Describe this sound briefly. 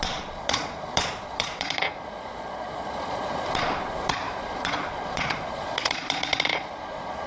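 Hand hammer striking red-hot steel on an anvil, forging the flat blade of an ice spud bar.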